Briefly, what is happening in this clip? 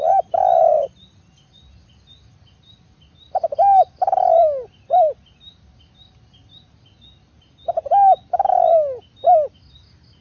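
Spotted dove cooing: eight phrases of two or three coos.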